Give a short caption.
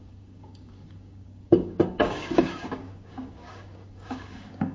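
Plastic basket drawer of a Power XL air fryer being handled and slid into the unit.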